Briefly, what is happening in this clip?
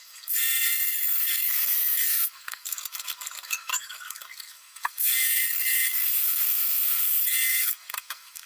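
Parkside Performance cordless angle grinder, refitted with a new BLDC motor controller, cutting through the steel flight of a boiler feed auger with a cut-off disc. It makes a steady high whine with grinding hiss. Two short cuts come first.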